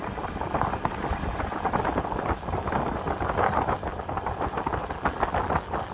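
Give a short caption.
Air-cooled four-stroke single of a Honda Dio AF68 50 cc scooter running under way at a steady low speed, mixed with rushing riding noise.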